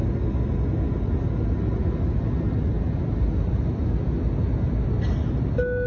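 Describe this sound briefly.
Jet airliner's engines and rushing air heard from inside the cabin during takeoff and climb: a loud, steady roar.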